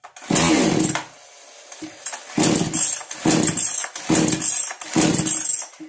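Two-stroke engine of a Kisan Kraft KK-CS6522 chainsaw being cranked with its recoil starter. A long first pull is followed by a string of shorter pulls a little under a second apart, and the engine does not run on between them, as from a saw with a starting problem.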